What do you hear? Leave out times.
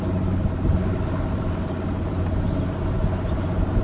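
Bass boat's motor running, a steady hum over a low rumble.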